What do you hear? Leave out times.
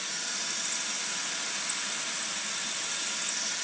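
2001 Dodge Intrepid's 2.7-litre V6 idling, heard over the open engine bay as a steady hissing run of engine and belt-driven accessories.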